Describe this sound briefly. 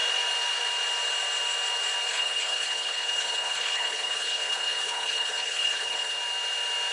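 Table saw running steadily with a high, constant whine.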